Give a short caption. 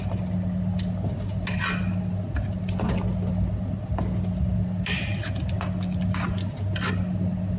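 Metal fork and wooden spatula clicking and scraping against a coated cooking pot while cooked lamb is shredded and stirred into a thick, wet porridge. The clicks come irregularly.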